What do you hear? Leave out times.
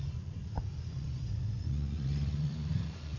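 Electric motor of an RC drift car whining in repeated sweeps that rise and fall in pitch as the throttle is worked around the track.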